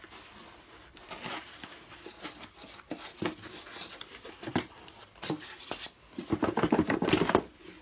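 Cardboard box and packaging rustling and crinkling as it is unpacked, with scattered clicks and knocks; the sharpest knock comes near the end.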